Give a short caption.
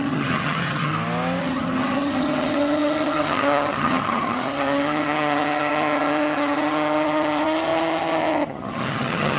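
Drift cars' engines revving hard and falling back again and again as they slide through corners, over the hiss and squeal of tyres spinning and skidding.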